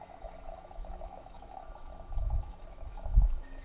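Coffee poured in a steady stream from a stainless steel carafe into a mug, stopping just before the end, when the carafe is set down with a knock. Two low rumbles come through about two and a half and three and a half seconds in.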